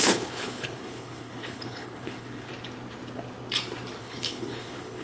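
A loud slurp of pho rice noodles right at the start, then quiet chewing with small wet mouth clicks and a shorter slurp a little before the end.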